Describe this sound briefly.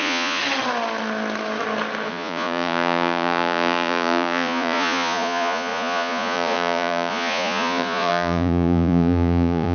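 Proton Satria race car engine at high revs on the straight, its pitch climbing and falling several times as it passes.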